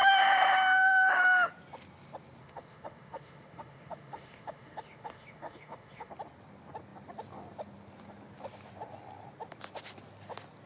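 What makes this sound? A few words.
chicken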